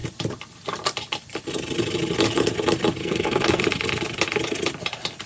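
Scratching off a scratch-off spot on a paper savings-challenge page with a pointed tool: rapid dry scratching and small clicks. Later the card page is flipped over on the ring binder with a light rustle.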